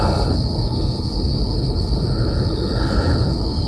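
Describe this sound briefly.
Crickets chirring steadily in a high-pitched chorus.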